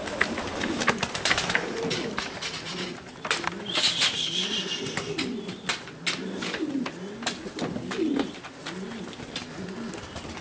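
Several Maltese pigeons cooing, their low calls rising and falling and overlapping one another, with scattered sharp clicks and taps among them.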